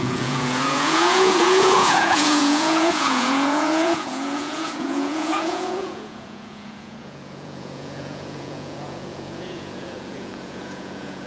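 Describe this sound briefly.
BMW car doing a burnout and drift: the engine revs.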